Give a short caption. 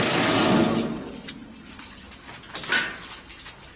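Thin sheet-metal oven casing panels being pulled off and handled: several sudden clattering bangs and scrapes of metal, spread out with quieter stretches between them.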